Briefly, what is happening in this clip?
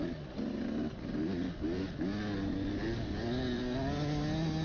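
300 cc two-stroke enduro motorcycle engine being ridden hard around a dirt track, revving up and dropping back with the throttle and gear changes.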